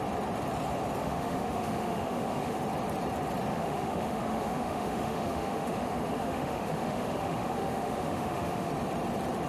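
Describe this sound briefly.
Concrete pole centrifugal spinning machine running: steel pole moulds turning on their drive wheels, a loud, steady mechanical din with a strong midrange hum.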